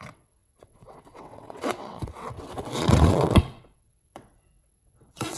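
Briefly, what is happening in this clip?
A rubber balloon handled close to the microphone, its rubber rubbing and scraping.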